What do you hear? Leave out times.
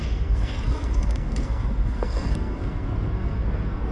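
Steady low rumble.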